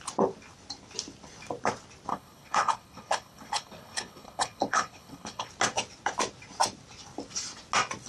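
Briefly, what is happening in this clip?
A utensil stirring and mashing soft curd-cheese and flour dough in an enamel bowl, with irregular clicks, taps and scrapes as it knocks against the bowl's sides.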